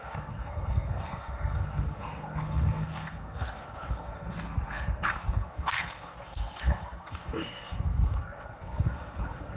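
Pencil writing on paper and worksheet sheets being rustled and slid across a hard tabletop, with two sharp clicks a little past the middle.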